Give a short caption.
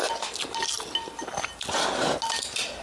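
A person eating noodles in broth from a bowl, slurping and chewing in short, uneven bursts.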